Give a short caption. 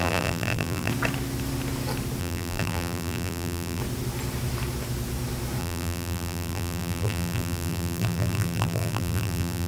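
Soft mouth sounds of people chewing pecans and sipping whiskey, with small scattered clicks, over a steady low hum.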